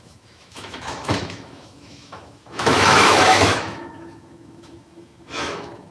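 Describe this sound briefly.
An oven door is opened and the pan checked inside.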